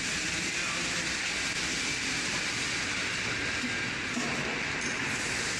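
Steady rumbling machinery noise, with two short knocks a little past the middle.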